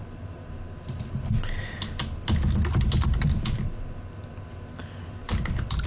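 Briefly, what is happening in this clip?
Computer keyboard typing in two short runs of keystrokes.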